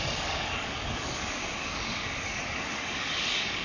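Small twin-engine business jet's turbofan engines running as it taxis: a steady high whine over a rush of engine noise, swelling slightly near the end.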